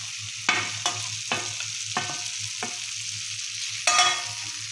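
A wooden spatula stirring paneer cubes into a thick curry gravy in a non-stick kadai: a series of scrapes and knocks against the pan, the loudest and longest about four seconds in. Under them runs the steady sizzle of the gravy cooking.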